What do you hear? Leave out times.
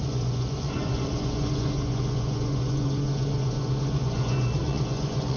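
Engine of a vintage pickup truck running steadily at low revs as the truck creeps out.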